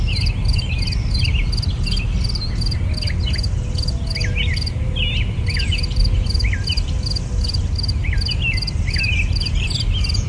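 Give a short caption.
Outdoor nature ambience: insects chirping in a rapid, even pulse, with birds chirping over it and a steady low rumble underneath.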